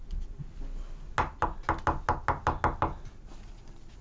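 A quick run of about eight sharp knocks, roughly five a second, starting about one and a half seconds in and stopping about a second later.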